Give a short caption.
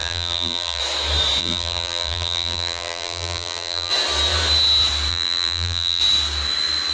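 A power tool working metal: a harsh grinding hiss over a steady motor hum.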